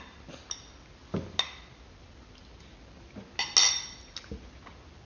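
A few light taps and clinks of tableware at a high-chair meal, with the loudest, a short ringing cluster of clinks, a little before four seconds in.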